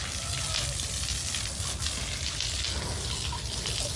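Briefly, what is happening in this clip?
Water from a garden hose spraying and spattering onto a water buffalo's hide and the wet concrete: a steady hiss with many small splashes.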